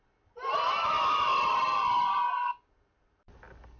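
A group of children cheering and shouting together for about two seconds, starting about half a second in.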